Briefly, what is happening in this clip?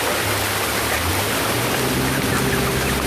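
Small aluminium boat pushing through floating water hyacinth: a steady swishing rush of plants against the hull, over the low hum of its motor.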